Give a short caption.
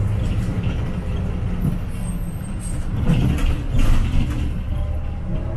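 City bus engine running as the bus drives, heard from inside the bus, a steady low hum.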